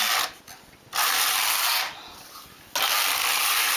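Carriage of a domestic flatbed knitting machine sliding across the needle bed, knitting two rows: a short burst at the very start, then two passes of about a second each with brief pauses between them.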